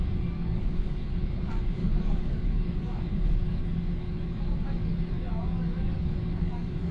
Banqiao District, New Taipei City - In the train compartment
In the train compartment
Banqiao District, New Taipei City, Taiwan, 19 October 2016, 12:18